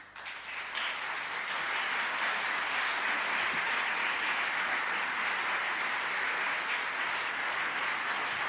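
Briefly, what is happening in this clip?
Audience applauding.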